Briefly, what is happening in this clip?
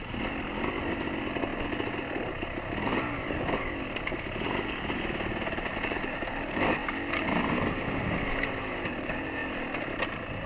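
Dirt bike engine on a trail ride.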